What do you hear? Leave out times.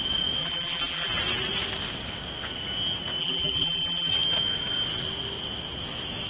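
Insects calling in a steady, high-pitched chorus at several pitches at once.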